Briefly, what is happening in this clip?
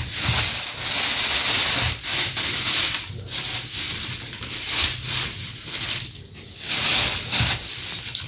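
Plastic bags crinkling and rustling as oranges are handled and moved from a plastic crate into a bag, in irregular bursts with soft knocks of fruit.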